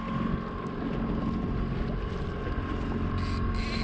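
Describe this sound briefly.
Outboard motor running steadily at trolling speed.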